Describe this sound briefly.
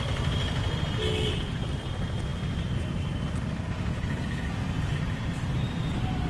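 Steady low rumble of a moving vehicle, engine and road noise heard from on board.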